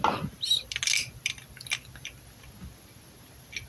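Hard plastic Bionicle-style building parts clicking as they are handled: a few sharp clicks in the first second and a half, the loudest about a second in, then quiet apart from one faint click near the end.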